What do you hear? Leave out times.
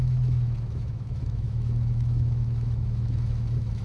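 Car driving on a wet road in rain, heard from inside the cabin.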